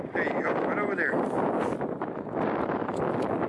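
Strong wind buffeting the microphone, a loud continuous rumble.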